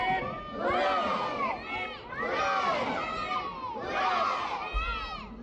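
A large crowd of children shouting and cheering together in four loud surges, about a second and a half apart.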